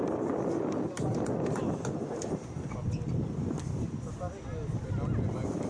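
Outdoor field ambience: wind rumbling on the microphone throughout, with faint, indistinct voices in the distance.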